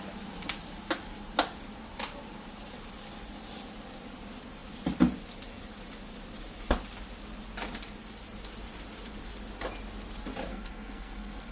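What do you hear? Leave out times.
Egg pancakes sizzling on a hot flat-top griddle, with a handful of sharp clicks and taps from metal tongs and a spatula on the steel.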